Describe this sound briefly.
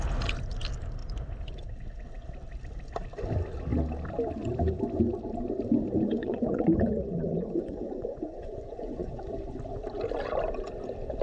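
Muffled underwater gurgling and bubbling of spring water, heard with the microphone underwater.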